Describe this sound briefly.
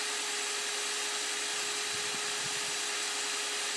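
Stand-mounted diamond core drill running steadily as it bores a core out of a concrete block: a constant motor hum with a steady whine.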